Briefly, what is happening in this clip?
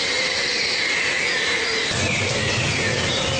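Natural ambience of many birds chirping and calling at once, short repeated notes and gliding calls over a steady background hiss.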